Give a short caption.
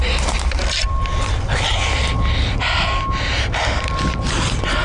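A person breathing hard while pushing through undergrowth, with leaves and branches crackling and brushing past the camera, over a steady low rumble of handling.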